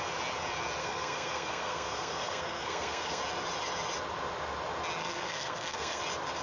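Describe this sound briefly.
Electric nail drill grinding acrylic off fingernails, a steady grinding hiss whose high edge breaks off briefly several times as the bit lifts from the nail. Underneath runs the steady whir of a Makartt nail dust collector's fan.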